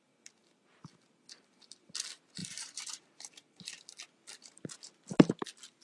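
Phone handling noise: scratchy rubbing and rustling close to the phone's microphone in many short bursts, with a couple of knocks a little past four and a half seconds in.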